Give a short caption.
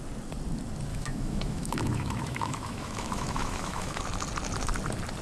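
Liquid poured from a soot-blackened kettle into a stainless steel mug of tea, in two pours, with the pitch rising slightly as the cup fills.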